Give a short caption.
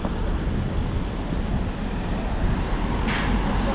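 Road traffic.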